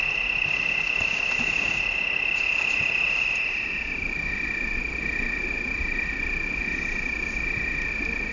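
Crickets trilling steadily at dusk: one continuous high trill, joined about halfway through by a second, slightly lower trill that wavers.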